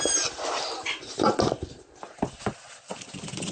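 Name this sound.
cooking pot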